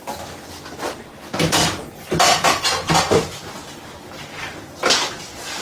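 A handful of separate knocks and clatters of kitchen things being handled, the loudest two about one and a half seconds in, with a few softer ones after.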